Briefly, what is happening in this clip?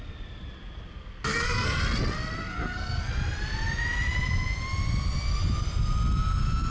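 Low rumble of skateboard wheels rolling on pavement, with a siren wailing slowly up and down in pitch.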